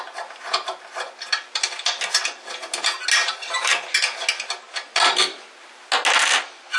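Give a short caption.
A screwdriver backs out the long screws holding a metal halide ballast in a fixture housing. Dense, irregular metal clicking and scraping goes on throughout, with several louder knocks of metal on metal.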